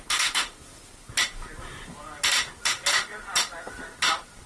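Airsoft fire in a close skirmish: about a dozen sharp cracks and knocks at irregular spacing, some in quick pairs, from shots fired and BBs striking the hut.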